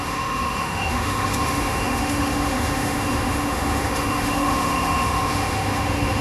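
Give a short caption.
Swimming pool pump running during the first backwash of a sand filter after a sand change: a steady motor hum over water rushing through the multiport valve.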